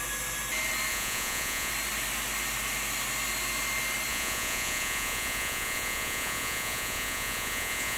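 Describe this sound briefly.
A steady mechanical whir from a running motor, with several thin whining tones over an even rushing noise.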